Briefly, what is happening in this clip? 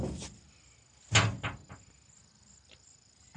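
A few separate knocks and rattles against a corrugated metal sheet wall.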